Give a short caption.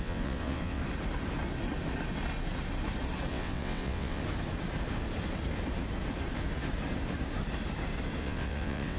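Open hopper cars of a freight train rolling past close by: a steady, loud noise of steel wheels running on the rails.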